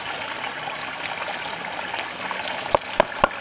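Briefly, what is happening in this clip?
Steady rush of flowing water, with scattered light clicks of a large Condor Hudson Bay knife cutting into a wooden stick as a tent stake is carved.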